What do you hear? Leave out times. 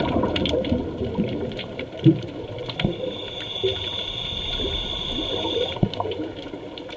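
Scuba diver breathing through a regulator.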